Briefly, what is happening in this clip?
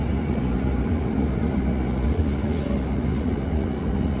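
Tokyu 5000 series electric train heard from inside the car: steady running noise and rumble of the wheels on the rails, with the traction motor and inverter whine gliding down in pitch as the train slows.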